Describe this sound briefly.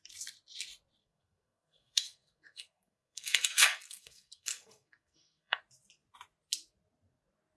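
Red paper label being peeled and torn off a deer antler chew by hand.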